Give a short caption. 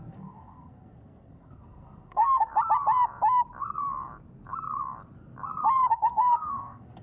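Zebra dove (perkutut) cooing.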